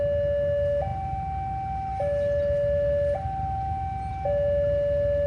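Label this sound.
crossing alarm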